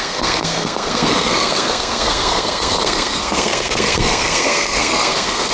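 Calibre Triple B mountain bike rolling over a dry, leaf-covered woodland trail: a steady rush of riding noise with frequent irregular crackles and snaps as the tyres crush dry leaves and twigs.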